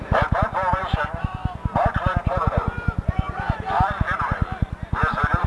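Indistinct shouting voices in short bursts, with no clear words, over a steady low pulsing hum of about eight pulses a second.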